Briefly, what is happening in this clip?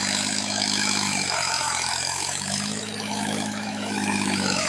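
Mahindra 275 DI tractor's diesel engine revving and labouring as it pulls its trailer through soft mud, the engine note swelling and easing repeatedly.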